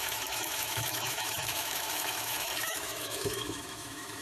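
Chicken simmering in its own released juices in an open pan, a steady bubbling hiss. After about three seconds it carries on quieter, with a light knock as the glass lid is handled.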